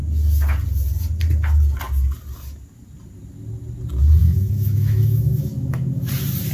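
Picture book being handled and its pages turned: a few soft paper clicks and rustles over a low rumble that drops away about two and a half seconds in and comes back about a second and a half later.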